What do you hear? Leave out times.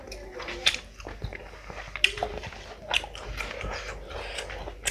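Close-miked chewing and lip-smacking of a person eating curried meat and bread: a dense, irregular run of sharp, wet mouth clicks.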